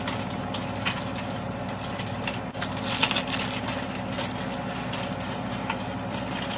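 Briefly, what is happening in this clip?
Plastic bags of shredded cheese crinkling and rustling, with many small crackles and clicks, as cheese is shaken out of them.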